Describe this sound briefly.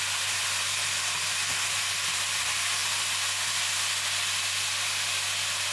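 Chunks of boiled long eggplant frying in hot oil in a pan: a steady sizzle, with a steady low hum underneath.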